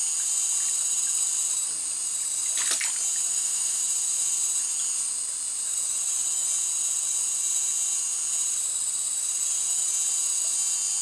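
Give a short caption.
Shallow stream water splashing and sloshing as a person wades and reaches into it. A few separate splashes come first.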